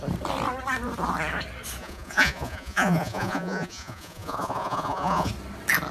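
Dog growling in play, in four rough bouts of about a second each with short breaks, while it digs and noses at something moving under a duvet.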